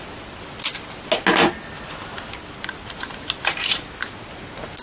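Small clicks, taps and paper rustles from handling die-cut paper pieces and tweezers on a cutting mat. A handful of short sharp sounds, the loudest about one and a half seconds in.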